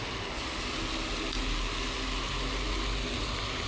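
Steady low rumble and hiss of wind and distant road traffic, with one sharp click about one and a half seconds in.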